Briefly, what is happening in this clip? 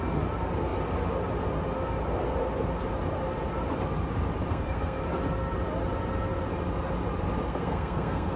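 Chichibu Railway electric train running at a steady speed, heard from inside the front car.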